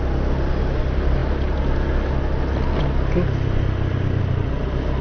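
Motor scooter engine running steadily while being ridden, with road and wind noise on a helmet-mounted microphone.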